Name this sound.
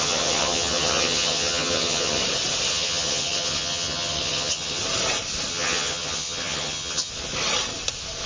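sizzling dal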